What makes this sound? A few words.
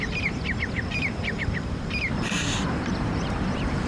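bird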